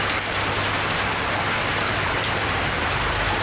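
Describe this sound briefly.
Steady rain falling on a corrugated zinc roof sheet: a dense, even hiss of rain with single drops ticking sharply on the metal.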